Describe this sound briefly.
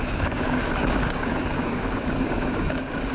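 Steady wind rush and rumble on the microphone of a camera carried on a moving bicycle, with tyre noise from the trail underneath.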